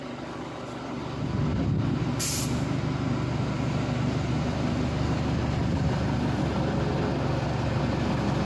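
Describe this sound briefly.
Small narrow-gauge locomotive running slowly along the track and drawing up alongside a coach.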